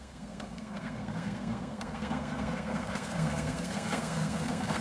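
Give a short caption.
Treadle-driven rice thresher: its wire-toothed drum whirs up to speed as it is pedalled.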